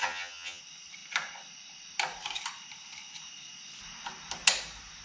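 Hand tools working on a Makita angle grinder's spindle and bevel gear held in a vise: a wrench on the spindle nut and a screwdriver clicking against the metal parts, about six short, sharp clicks with gaps of up to two seconds between them.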